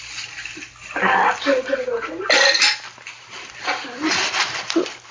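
Dishware clattering as a person grabs a drink to cool a mouth burning from hot jalapeño peppers, with a sharp knock just under two and a half seconds in as the loudest sound. Short vocal sounds come before and after it.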